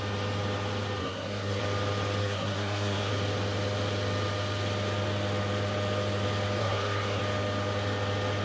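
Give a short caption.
Engine running steadily at constant speed, a low hum with fixed whining tones above it, driving a rig that throws ice onto a sunflower crop to simulate hail.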